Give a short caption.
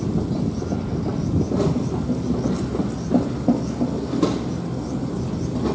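A cat licking a lickable treat from a foil pouch held out by hand, with irregular soft clicks of tongue and wrapper, over a steady low rumble.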